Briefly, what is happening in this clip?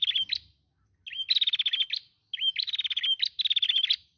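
Female prenjak, a small songbird, calling loudly.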